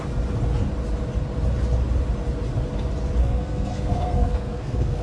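Monorail car running along its elevated guideway, heard from inside the cabin: a steady low rumble with a thin steady whine, and a second, higher whine coming in about three and a half seconds in.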